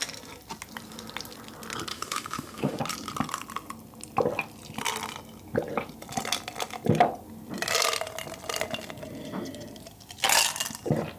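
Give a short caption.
Close-miked eating sounds: wet chewing and slurping of saucy tteokbokki and glass noodles, with sharp clicks of chopsticks against the bowl throughout. Also heard is a drink in a glass with ice, sloshing as it is poured and drunk.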